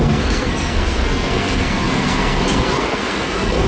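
Footsteps and a steady low rumble inside an enclosed boarding gangway, with one loud thump shortly after the start and a few fainter knocks later.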